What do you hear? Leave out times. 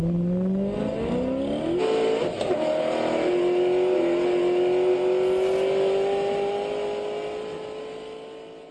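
A vehicle engine accelerating.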